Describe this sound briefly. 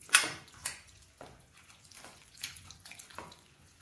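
A hand squeezing and mixing soft boiled bottle gourd with spice paste and mustard oil in a steel bowl: irregular wet squelches and clicks.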